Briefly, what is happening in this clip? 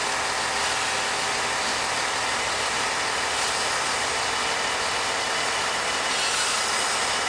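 A Class 66 diesel-electric locomotive's EMD two-stroke V12 engine running as the locomotive draws in.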